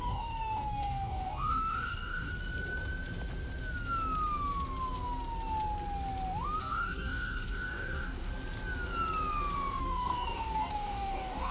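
Police car siren wailing in slow cycles of about five seconds. Each cycle jumps up in pitch, climbs a little more, then falls slowly, over a steady low rumble.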